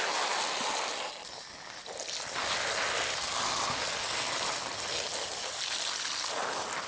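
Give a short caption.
Water spraying from a garden hose spray gun onto grape leaves in a stainless-steel colander and running through the holes.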